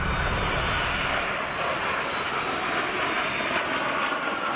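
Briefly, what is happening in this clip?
Eurocopter AS350 Ecureuil (H125) helicopter's turbine and rotor noise. It is first heard from outside on approach.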